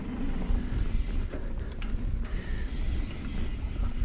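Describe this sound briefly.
Mountain bike riding down a dirt forest trail, heard from the rider's camera: a steady rumble of wind on the microphone with tyre noise on dirt, and scattered knocks and rattles from the bike over the bumps.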